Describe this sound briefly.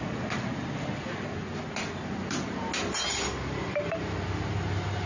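Metal cookware clanking: a pressure cooker, its lid and a metal spoon knocking and scraping as steamed rice is stirred and scooped out of the pot. It comes as a string of separate knocks and clinks.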